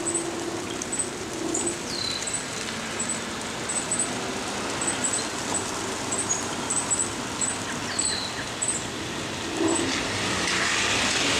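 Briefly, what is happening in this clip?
Steady hiss of a rain shower with a breeze in the trees.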